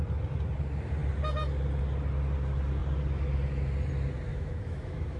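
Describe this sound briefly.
Steady low engine and road drone of a vehicle driving.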